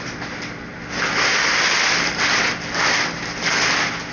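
Clear plastic bag crinkling and rustling as it is pulled off a foam RC airplane part, in three bursts, the first and loudest about a second in.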